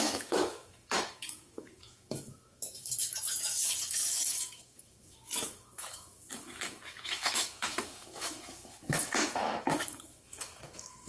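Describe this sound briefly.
Close-miked eating sounds: scattered clicks and knocks of a fork against a plate along with chewing.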